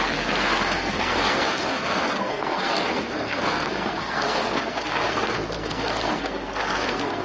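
Shallow lake water sloshing and lapping around a wading person's legs, a steady watery rush, with faint distant voices of bathers.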